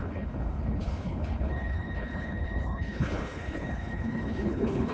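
Stockholm Metro C6 train standing at a platform, with a steady low rumble from the car. About two seconds in, a steady high warning tone starts and holds, with a few knocks near the end.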